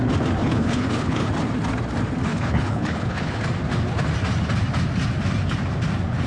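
Small kiddie roller coaster's train of cars running along its steel track: a steady rumble with a rapid, uneven clatter of wheel clicks.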